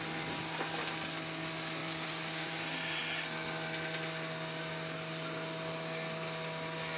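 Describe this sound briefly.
Band saw running with a steady motor hum, its blade cutting through a thick block of wood.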